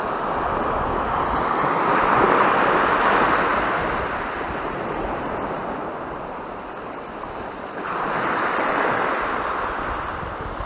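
Small waves washing up and back on a pebbly beach, the surf swelling about one and a half seconds in and again near the end.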